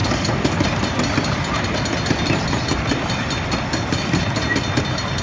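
Passenger cars of a miniature ride-on railroad rolling past, a steady rumble of wheels on the track with rapid clicking over the rail joints.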